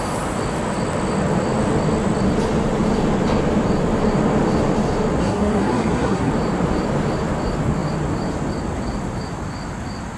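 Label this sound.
cricket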